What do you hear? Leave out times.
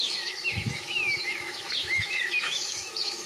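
European goldfinches twittering: quick, high chirps and trills over a steady low hum.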